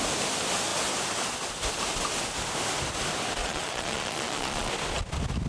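Blizzard wind blowing hard, a loud, steady rushing noise with the wind buffeting the microphone. Near the end the hiss drops away and low rumbles of wind on the microphone take over.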